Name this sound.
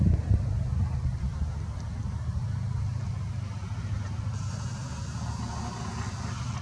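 road traffic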